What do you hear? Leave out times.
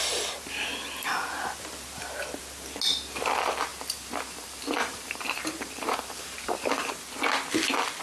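Close-up chewing of boiled pork ear, its cartilage giving many sharp crunches, with a metal spoon now and then scraping and knocking in a granite mortar of chili dipping sauce.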